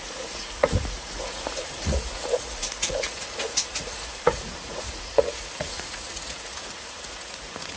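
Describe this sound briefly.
Eggs sizzling as they scramble in butter in a skillet beside Spam and cauliflower fried rice, with a wooden spatula scraping and tapping the pan.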